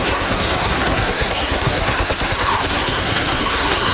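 A dense, unbroken stream of rapid sharp cracks, the sound of sustained automatic gunfire.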